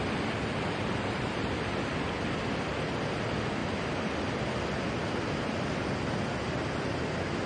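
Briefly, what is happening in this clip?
Creek water rushing over rocks in small cascades and rapids: a loud, steady rush.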